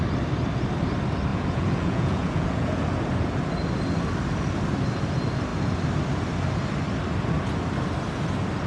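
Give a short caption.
Boeing 737-800 airliner's CFM56-7B turbofan engines heard from below after it has passed overhead: a steady low jet rumble that slowly fades as the aircraft draws away.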